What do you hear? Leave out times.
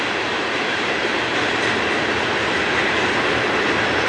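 Coal hopper cars of a freight train rolling past: a steady noise of steel wheels on the rails, with clicking as the wheels pass over rail joints.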